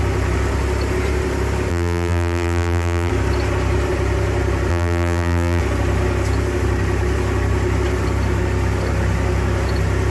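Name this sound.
tractor engine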